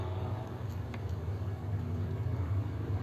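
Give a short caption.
A steady low hum or rumble.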